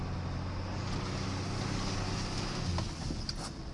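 Ford four-wheel-drive pickup truck's carbureted engine running as it drives slowly through snow, heard from inside the cab, with a steady low engine note under road and tyre noise. The engine eases off about three seconds in, followed by a couple of sharp clicks.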